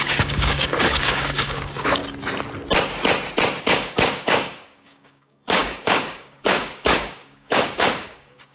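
Shot timer beep, then pistol fire in a USPSA stage. After a couple of seconds of lower noise, six quick shots about a third of a second apart start about 2.5 s in. After a short pause six more follow, fired in pairs.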